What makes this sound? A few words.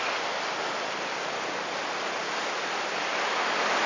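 river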